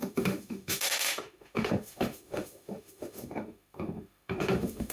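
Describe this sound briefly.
Screwdriver prying at the plastic latches of a Wahl cordless hair clipper's housing: irregular plastic clicks, scrapes and creaks.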